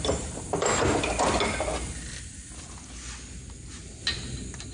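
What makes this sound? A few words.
hand tools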